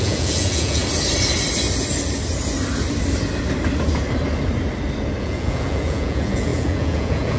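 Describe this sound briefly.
Mixed freight cars of a manifest train rolling past at close range: a steady rumble and clatter of steel wheels on rail.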